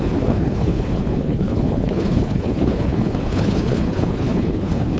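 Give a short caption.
Steady wind buffeting on the microphone of a camera mounted by an electric bike's front wheel while riding, over a continuous low rumble of the tyre on the road.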